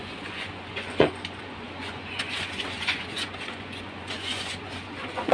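Unboxing handling: a polystyrene foam packing insert pulled out of a cardboard box, with scattered rustling and scraping and two sharp clicks, one about a second in and one near the end.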